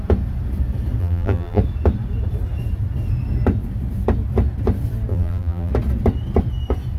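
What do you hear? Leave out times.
Cleaver chopping roast meat on a chopping board.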